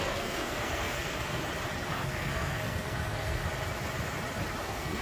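Steady traffic noise from riding a motorbike slowly along a queue of idling buses and cars: engine hum and road noise with no sudden events.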